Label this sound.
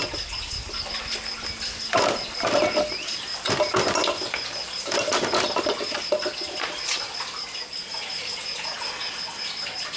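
wooden training posts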